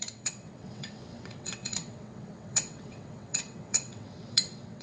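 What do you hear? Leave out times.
Metal hand tools clicking and clinking against the bolts and casing of a Cannondale 440 engine as it is taken apart.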